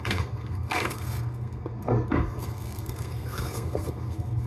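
Hands rummaging through an unboxing's packaging, with rustling and a few light knocks and clicks of items being picked up and set down. The two sharpest knocks come close together about two seconds in.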